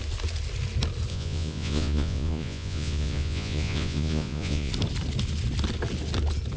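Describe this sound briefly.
Mountain bike riding over a dirt singletrack covered in dry leaves. A steady low rumble of tyre and rushing-air noise on the bike-mounted camera, with frequent crackles and rattles from knobby tyres over leaves and twigs and the bike's parts shaking.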